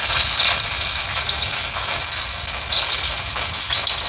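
Chopped garlic sizzling and crackling in hot desi ghee in a kadhai: the tempering (tadka) for a dal, with a steady hiss and a few small pops.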